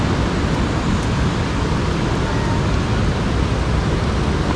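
A steady low rushing noise with no distinct events.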